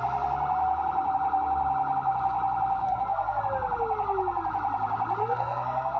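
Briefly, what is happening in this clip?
Fire truck siren wailing.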